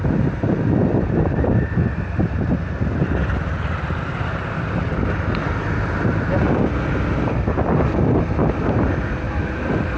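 Wind buffeting a phone microphone on a moving motorcycle, over the rumble of the ride. The gusts swell more strongly in the second half.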